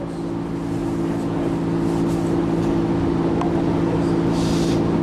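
A steady mechanical hum with a couple of low fixed pitches, slowly growing louder. A single light click comes a little past halfway, and a brief hiss comes near the end.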